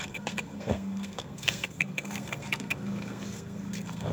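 Irregular quick clicks and crunching of dry kibble as cats eat from plastic tubs and the tubs are handled and set down.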